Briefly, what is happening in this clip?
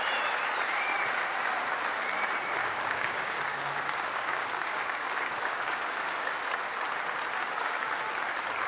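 Large concert audience applauding steadily, a dense clapping that holds its level throughout, with a few short calls rising above it.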